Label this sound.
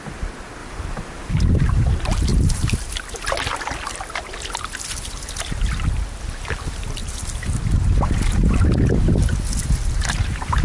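wind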